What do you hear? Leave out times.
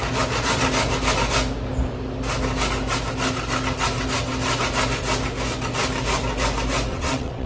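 A carrot being grated on a metal box grater: quick, even rasping strokes in three runs, with short pauses between them.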